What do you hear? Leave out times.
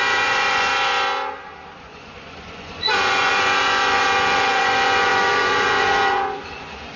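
Lead diesel locomotive of a freight train, an EMD GP38, sounding its horn in the grade-crossing pattern: two long blasts, a short one and a final long one, signalling its approach to a road crossing. Under and after the horn.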